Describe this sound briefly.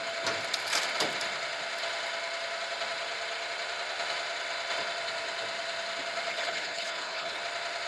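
Electric gearmotor driving a wheel-wash sludge conveyor under test, running steadily with a constant whine.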